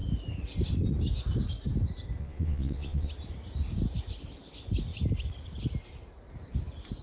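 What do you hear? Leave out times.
Wild birds chirping and singing in the background, over frequent irregular low thumps and rustles.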